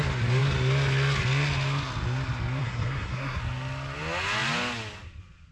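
Snowmobile engine running under throttle with a wavering pitch. It revs up near the end and cuts off about four and a half seconds in.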